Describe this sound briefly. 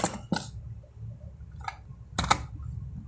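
A handful of short, separate clicks and crinkles.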